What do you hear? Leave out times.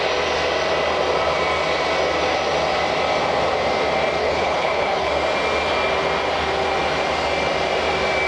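Jet airliner engines running steadily: a rushing noise with a high whine whose pitch drifts slowly up and down.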